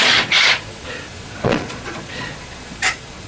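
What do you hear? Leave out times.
Hand socket ratchet clicking in short quick strokes, mostly in pairs, as bolts are worked loose on a small cast-aluminium compressor.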